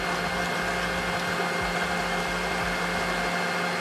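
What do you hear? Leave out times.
Smeg stand mixer running steadily at speed, its whisk beating thickened cream toward soft peaks: an even motor hum and whir with a few steady tones.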